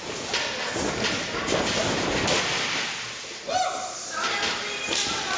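Wrestlers' bodies hitting the ring mat: a few sharp thuds, the strongest about one and a half and two and a half seconds in, with a voice calling out about three and a half seconds in.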